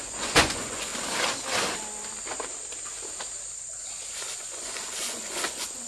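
Insects trilling steadily and high-pitched in forest, with a sharp knock about half a second in and scattered rustling and handling noises.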